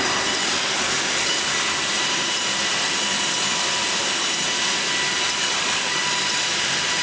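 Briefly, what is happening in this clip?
Sandingmaster wide belt sanding machine running.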